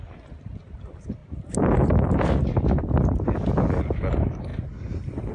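Loud rustling and buffeting noise on the microphone, starting suddenly about one and a half seconds in after a quieter stretch of outdoor background noise.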